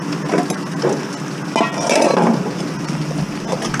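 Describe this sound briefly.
A metal cooking pot and other scrap being handled: a few scattered knocks.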